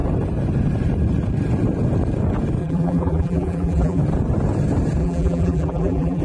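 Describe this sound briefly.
Steady wind rush buffeting the microphone of a moving vehicle, with the vehicle's road and engine noise underneath.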